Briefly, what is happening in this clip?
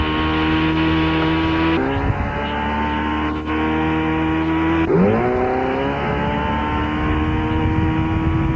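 Motorboat engine towing a water skier.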